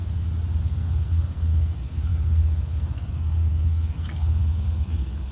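A steady, high-pitched insect drone from the waterside trees over a constant low rumble, with a couple of light clicks near the end.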